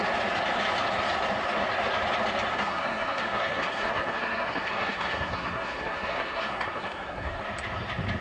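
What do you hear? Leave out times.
Two steam locomotives double-heading a passenger train, working hard with a quick, even beat of exhaust chuffs.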